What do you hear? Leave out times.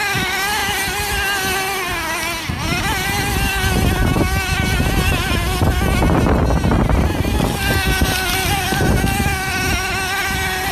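Nitro RC truggy's small glow-fuel engine running at high revs while the truck is driven, its high-pitched note rising and falling again and again as the throttle is worked.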